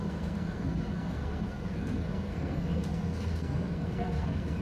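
Foton BJ5120 trolleybus running, heard from inside the passenger cabin: a steady low rumble with an electric hum and a few light rattles.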